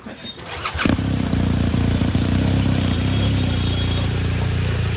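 Large adventure motorcycle's engine starting about a second in, then running steadily at a loud idle.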